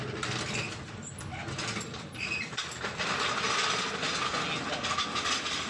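Mitsubishi Mirage engine running, with a steady mechanical whir and fast, even ticking from the engine and its belt-driven pulleys.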